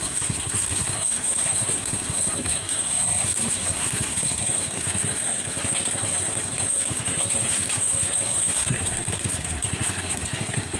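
Cast net being shaken out and gathered, its weighted hem knocking and clattering in small irregular taps on the concrete bridge deck. A steady high-pitched insect drone runs behind.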